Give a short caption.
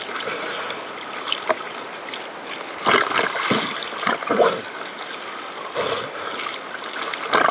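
Water splashing and gurgling around an underwater camera housing, with irregular louder splashes.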